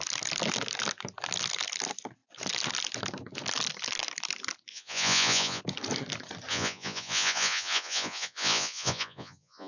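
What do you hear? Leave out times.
A paper lantern and a tinsel garland being rubbed and crinkled right against a binaural microphone, making dense, irregular crackling and rustling in stretches with short pauses.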